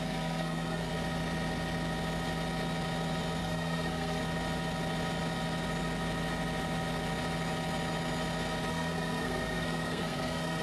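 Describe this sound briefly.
Helicopter in flight heard from inside the cabin: steady, loud engine and rotor noise with a constant hum of several held tones that never changes in pitch or level.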